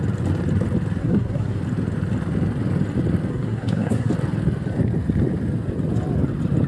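Motorcycle engine running while the bike rides along, heard from the rider's seat as a steady low rumble.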